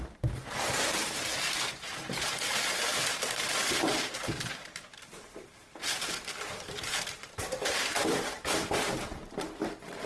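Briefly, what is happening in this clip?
Plastic packaging crinkling and rustling in irregular bursts while items are handled out of a cardboard box, with a few knocks.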